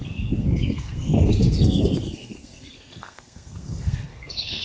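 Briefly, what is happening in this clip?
Songbirds singing around a pond.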